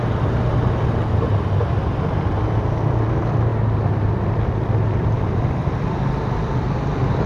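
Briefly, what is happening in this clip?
Honda Click 125 scooter engine running while riding, its low hum shifting in pitch as the throttle changes, under a steady rush of road and wind noise.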